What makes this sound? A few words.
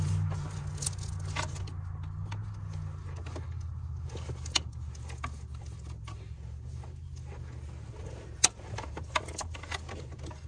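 pry tool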